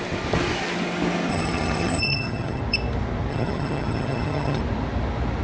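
Steady mechanical room hum, with a click under half a second in and two short high beeps about two seconds in.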